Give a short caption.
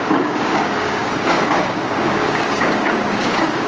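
Hydraram FX 680 hydraulic hammer on a Doosan DX 490LC-3 excavator pounding into rubble with rapid, evenly spaced blows.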